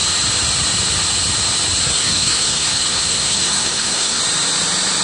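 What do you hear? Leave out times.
Bridgeport milling machine's end mill cutting aluminium plate under CNC control: a loud, steady high-pitched whine over a dense hiss.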